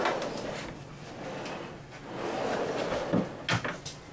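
Pull-out drawers and doors of wooden kitchen cabinets being worked. A drawer slides with a soft rumble, and there are a few sharp clicks and knocks of the doors and drawers, most of them near the end.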